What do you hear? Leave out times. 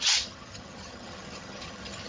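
Plastic keys in the upper housing of a rubber-dome membrane keyboard clicking and rattling as it is handled, with the rubber domes removed.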